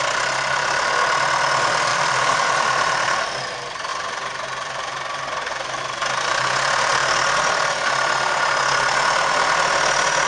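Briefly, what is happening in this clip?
John Deere farm tractor's diesel engine working under load while pulling a ripper through the soil. Its loudness swells and drops several times, and a high whine rises and falls along with it.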